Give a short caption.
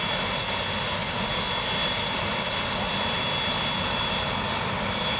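Sheriff's turbine helicopter running steadily: a constant engine and rotor noise with a steady high-pitched whine over it.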